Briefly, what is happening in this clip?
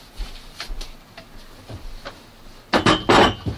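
Scattered knocks and bumps of a person moving about and handling things by a door.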